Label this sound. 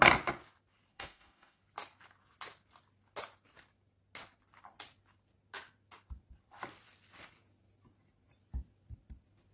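running water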